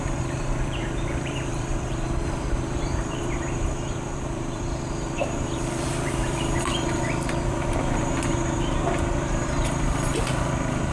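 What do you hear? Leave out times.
Outdoor waterside background: steady insect buzzing with trickling water.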